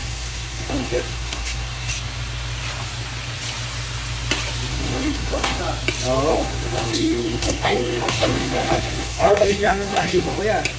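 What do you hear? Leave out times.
Chicken, hot dog slices and chicken liver frying in a large metal pan, sizzling as a metal utensil stirs and scrapes them, over a steady low hum.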